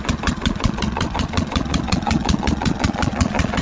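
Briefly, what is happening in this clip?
Slow-running single-cylinder diesel tube-well engine (a "Peter" engine) driving the irrigation pump.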